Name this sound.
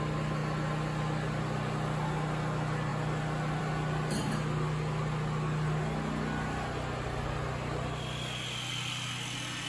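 engine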